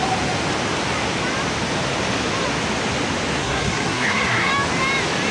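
Fast mountain river rushing over rocks in a steady roar of white water. A high voice calls out briefly about four seconds in.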